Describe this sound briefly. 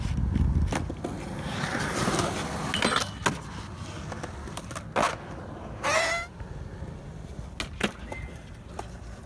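Skateboard on concrete: wheels rolling with sharp wooden clacks of tail pops, landings and board slaps, about fifteen in all.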